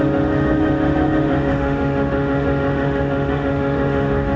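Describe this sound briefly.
Combine harvester running steadily while its grain tank is being emptied by the augers.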